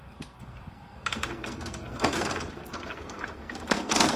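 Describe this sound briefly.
Tall wooden shelving unit being turned around by hand, giving a string of knocks and scrapes.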